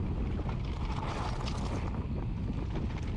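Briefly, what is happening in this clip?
Wind buffeting the microphone over the rumble of mountain bike tyres rolling fast across a loose stony trail, with occasional sharp knocks from stones and the bike.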